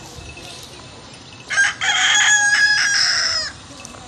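A rooster crowing once near the middle: a short opening note, then one long call that falls in pitch at its end.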